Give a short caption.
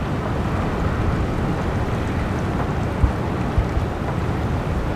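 Distant freight train's 3TE10M diesel locomotives, with their two-stroke diesel engines, working under load as a steady low rumble, mixed with wind noise on the microphone and a few brief thumps.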